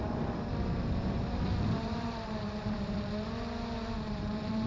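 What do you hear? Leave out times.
Blade 350 QX2 quadcopter's brushless motors and propellers humming steadily in flight, heard from the camera on board, the pitch wavering slightly, over a low rumble.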